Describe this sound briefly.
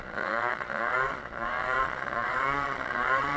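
Tuned two-stroke scooter engine, fitted with a Stage6 MK2 cylinder kit, a Yasuni R exhaust and a 19 mm Motoforce carburettor, revving up and falling back again and again as it accelerates and shifts through its rev range.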